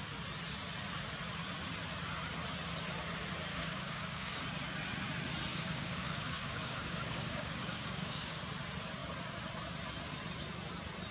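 Steady outdoor background: a constant high-pitched insect drone over a low, even rumble, with no distinct monkey calls.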